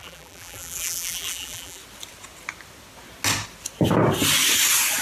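A hand rubbing masking tape down onto pine boards, after faint tape unrolling near the start. A sharp knock comes about three and a half seconds in, then about a second of rubbing.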